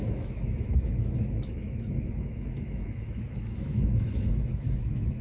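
Thunder rumbling low and continuously through a heavy rainstorm, swelling about four seconds in, with faint ticks of rain on the window glass.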